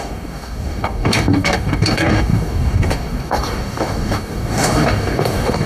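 Kitchenware being handled on a counter: a scatter of light knocks, clinks and clunks as bowls and utensils are moved and set down, over a low steady background rumble.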